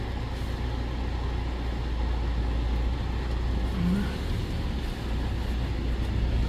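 A motor vehicle's engine running, heard as a steady low rumble.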